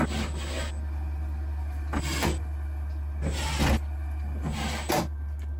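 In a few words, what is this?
water heater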